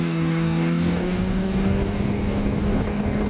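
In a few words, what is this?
quadcopter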